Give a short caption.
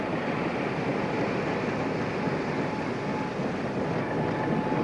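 Steady rumble of a train of coaches running past on the rails, with a faint high steady whine throughout.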